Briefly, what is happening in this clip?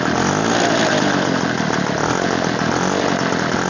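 Peugeot 103 moped's 50 cc two-stroke single-cylinder engine running just after its first start on a brand-new top end.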